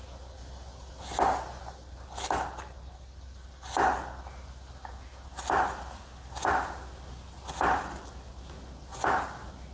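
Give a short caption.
Kitchen knife dicing carrot on a wooden cutting board.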